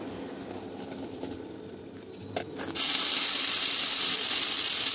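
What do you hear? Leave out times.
Hot butter and water in a steel saucepan hissing and sizzling.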